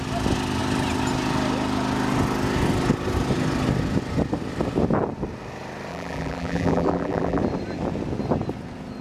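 A small engine running steadily, fading away about halfway through and coming back near the end, with people talking in between.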